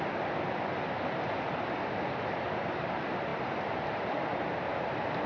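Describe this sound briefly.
Steady rain falling, an even hiss that holds level without breaks.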